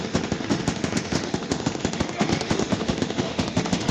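Fireworks going off in a rapid, unbroken string of sharp bangs, many a second, like machine-gun fire.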